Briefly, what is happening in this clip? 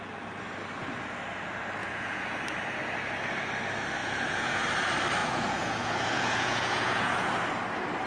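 A road vehicle passing close by.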